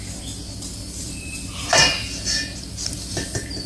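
A small plastic bowl knocking once, sharply, against a stainless steel mixing bowl about halfway through as egg white is poured into icing sugar, with a few faint ticks later against an otherwise quiet room.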